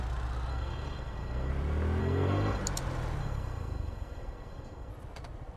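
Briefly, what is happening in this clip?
Motorcycle ride with a steady rumble of engine and wind.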